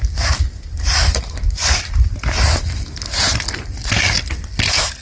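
Short hand broom sweeping a concrete floor: a run of brisk bristle strokes, about one or two a second, with the two loudest near the end.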